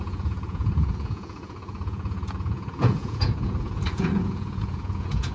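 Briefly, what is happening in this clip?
Mahindra tractor's diesel engine running steadily while its hydraulic tipping trolley is raised, dumping a load of wet compost off the back.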